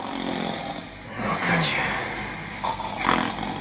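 A man snoring loudly in exaggerated, comic fashion, with two louder snores about a second and a half apart.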